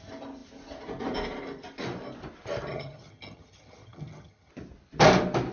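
Repeated rough scraping, rasping strokes, irregular in rhythm, with a louder burst of noise about five seconds in.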